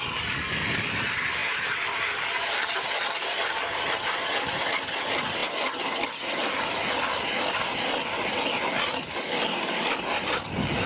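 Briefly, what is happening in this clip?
Hand-cranked ice auger boring through thick ice.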